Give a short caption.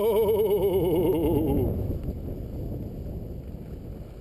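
Skis sliding on groomed snow with wind rushing over the microphone, fading away as the skier slows down.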